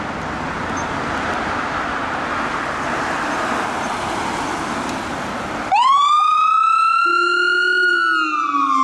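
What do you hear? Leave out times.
Steady background noise.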